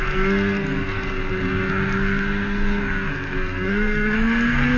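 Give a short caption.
Ski-Doo 850 turbo snowmobile's two-stroke twin, fitted with a Jaws exhaust can and a Silber blow-off valve, running hard under load in deep, heavy powder.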